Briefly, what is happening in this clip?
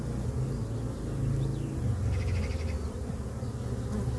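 Honey bees buzzing around an opened hive: a steady, dense low hum from the colony and the bees in the air as frames are worked.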